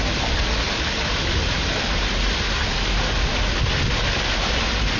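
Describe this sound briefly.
Water from the Thomas Davis Memorial Fountain splashing into its basin, a steady hiss over a low rumble of city traffic.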